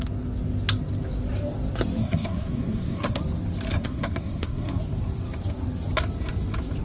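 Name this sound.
socket wrench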